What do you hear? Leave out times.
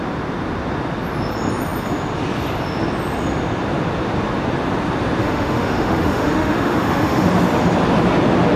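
Seoul Metropolitan Subway electric train pulling in alongside the platform.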